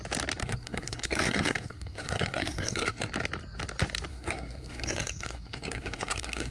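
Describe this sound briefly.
A bag crinkling and rustling as it is handled.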